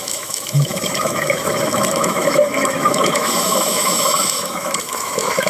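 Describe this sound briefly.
Scuba diver breathing through a regulator underwater: short hissing inhalations alternate with longer stretches of bubbling exhaled air, about four breaths in all.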